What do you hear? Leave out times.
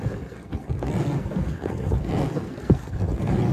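Oars of an inflatable rowboat stroking through lake water, the splashing swelling and fading with each stroke.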